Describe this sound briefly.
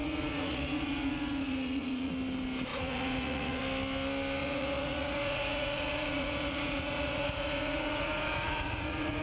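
Kawasaki Z1000's inline-four engine heard from the rider's seat at track speed, its pitch dropping as the bike slows for a corner early on.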